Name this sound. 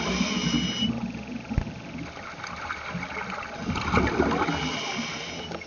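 underwater bubbles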